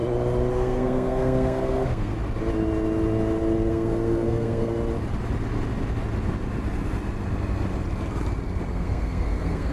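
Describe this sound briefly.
Kawasaki Z900's inline-four engine heard from the rider's seat, pulling up through the gears.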